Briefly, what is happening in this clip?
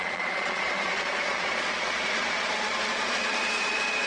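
Ludmilla-type diesel locomotive (class 231/232, Kolomna V16 diesel) approaching and passing with a train of hopper wagons: the engine drone grows steadily louder, with a high turbocharger whine rising slowly in pitch.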